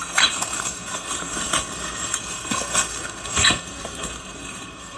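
Clear plastic bags rustling and crinkling as wrapped parts are handled, with two louder crackles and a sharp click near the end.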